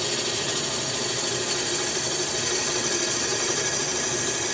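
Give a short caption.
Wood lathe running with a turning tool cutting a spinning black walnut blank: a steady hiss and scrape of shavings over the lathe motor's hum.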